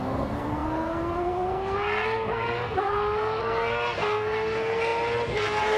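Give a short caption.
Stationary exercise bike's flywheel whining as it is pedalled hard.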